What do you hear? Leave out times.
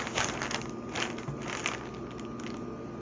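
A plastic mailer bag crinkling as it is handled.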